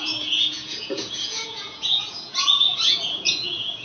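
Caged canary chirping in several short bursts of high notes, some sliding upward in pitch.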